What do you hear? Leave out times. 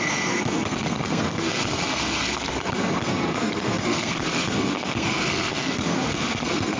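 Aerial fireworks going off close overhead in a steady, dense barrage of crackles and pops.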